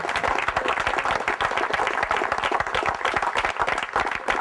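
A small crowd clapping and applauding steadily.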